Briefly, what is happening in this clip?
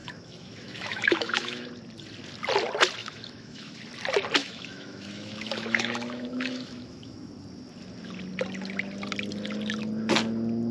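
Water splashing and dripping from a dip net being worked in shallow water and lifted out, with a handful of sharp splashes.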